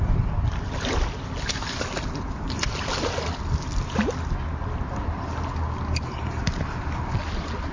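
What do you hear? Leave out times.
Wind rumbling on the microphone over lapping water.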